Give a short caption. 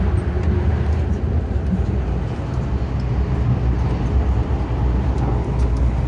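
MTR M-Train electric multiple unit running along the line, heard from inside the car: a steady low rumble of wheels on rail and running gear.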